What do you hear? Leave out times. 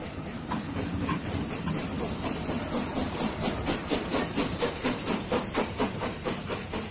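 Steam locomotive hauling a train of passenger carriages past at close range.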